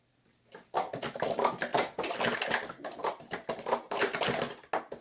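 Plastic Speed Stacks cups clattering in a fast run of quick clacks as they are stacked up and down in a timed sport-stacking sequence, starting about half a second in. One sharp tap at the very start.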